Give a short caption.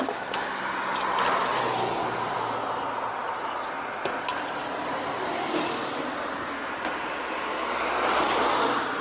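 Handling noise from hands working a spark plug lead in a car's engine bay with the engine off.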